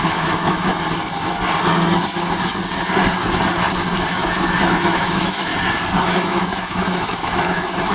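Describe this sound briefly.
Steady drone and hiss of a moving vehicle.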